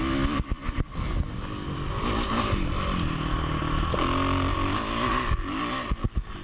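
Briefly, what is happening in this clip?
Motocross bike engine revving hard and falling off again and again as the rider accelerates, shifts and backs off through the corners of a dirt track. Heavy wind buffeting and clatter from the bike's bouncing over the bumps go with it on the handlebar-mounted camera's microphone.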